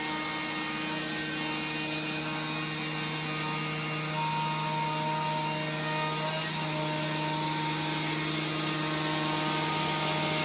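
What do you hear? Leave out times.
Self-built CNC router cutting a groove in a wood-fibre board: the DeWalt router spindle running steadily with cutting noise, joined by several steady tones that shift in pitch now and then as the machine moves.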